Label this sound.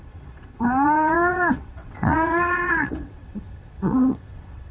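cat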